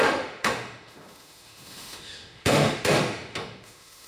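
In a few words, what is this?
hammer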